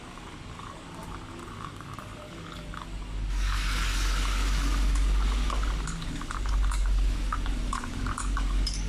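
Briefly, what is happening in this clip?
Water poured into a glass mug.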